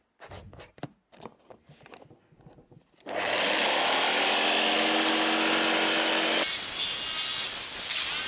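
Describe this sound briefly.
A few light knocks and handling clicks.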